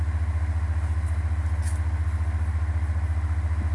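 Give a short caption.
A loud, steady low hum with no change in pitch or level.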